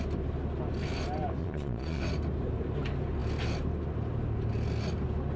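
Boat engine running steadily under short raspy bursts every second or so from a heavy fishing reel being worked against a hooked bluefin tuna.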